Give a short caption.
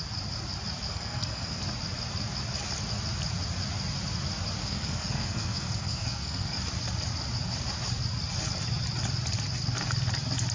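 Steady outdoor background noise: a constant low rumble under a continuous high-pitched drone.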